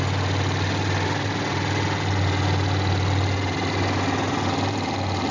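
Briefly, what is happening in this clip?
200cc water-cooled auto rickshaw engine being cranked on its electric starter.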